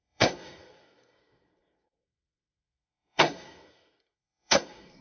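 Three shots from an M1 Garand rifle in .30-06, each a sharp crack with a short echoing tail. They come about half a second in, at about three and a half seconds, and again about a second later.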